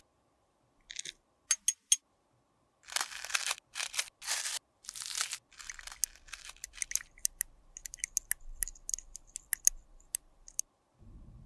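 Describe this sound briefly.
Metal spatula scraping and digging crumbled pressed eyeshadow out of the metal pans of an eyeshadow palette.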